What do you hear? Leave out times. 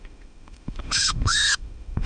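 A captured thrush held in the hand giving harsh distress squawks: three short screeches in quick succession.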